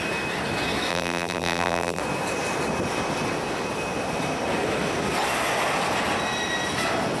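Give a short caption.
Kansas City Southern freight cars rolling past on the rails with a steady clatter of wheels over the track.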